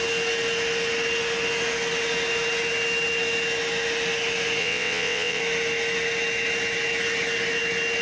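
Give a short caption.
Pet grooming blow dryer running steadily as it blows a cat's wet coat dry: a constant rush of air with a steady hum and a high whine over it.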